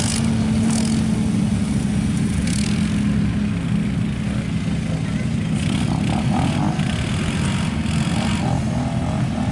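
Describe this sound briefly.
ATV engines running and revving, their pitch rising and falling.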